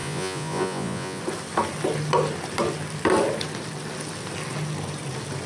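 Beef kidney stew sizzling in a frying pan while a wooden spoon stirs it, knocking sharply against the pan several times in the middle, the loudest knocks about two and three seconds in.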